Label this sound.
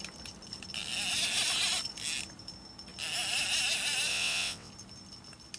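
fishing reel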